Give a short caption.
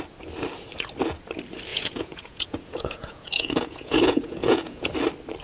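Crunchy kettle-cooked potato chips being chewed, with irregular crisp crackles.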